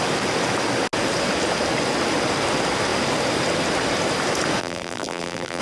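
Pork miso soup (tonjiru), thick as a stew, simmering in a Nambu cast-iron pot over a charcoal fire: a steady bubbling, with a brief dropout about half a second in.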